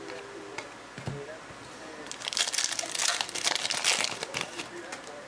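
Foil wrapper of a Topps Fire trading card pack being torn open and handled: a dense crackling burst that runs from about two to four and a half seconds in. A few light clicks of cards being handled come before it.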